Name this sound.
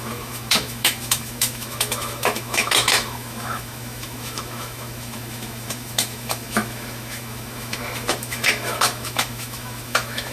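face patting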